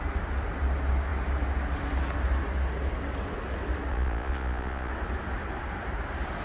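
Wind buffeting the phone's microphone: a steady, gusting low rumble over a soft hiss.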